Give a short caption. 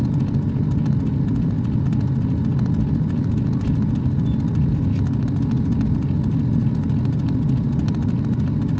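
Laser engraver running while it engraves a pine board: a steady, even low hum from the machine's fans and gantry.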